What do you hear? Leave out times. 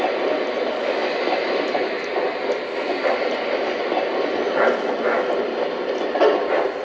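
MTH O-gauge model of a C&O Allegheny steam locomotive running slowly on three-rail track, its built-in sound system giving a steady steam hiss.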